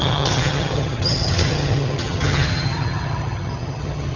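Ball bouncing on a gym floor several times in a large echoing hall, just after a referee's whistle blast cuts off.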